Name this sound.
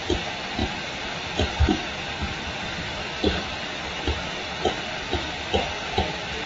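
computer mouse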